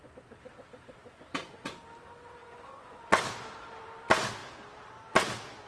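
Nails being driven into the wooden framing of a shed as bracing is fastened: two lighter strikes about one and a half seconds in, then three loud, sharp strikes about a second apart, each ringing briefly.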